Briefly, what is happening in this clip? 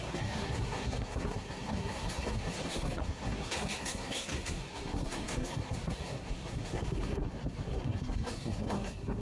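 Passenger train running on the rails: a steady low rumble, with the wheels clicking and clattering over rail joints.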